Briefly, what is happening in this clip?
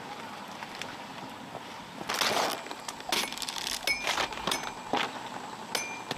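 Knife blade chopping through banana leaf stalks.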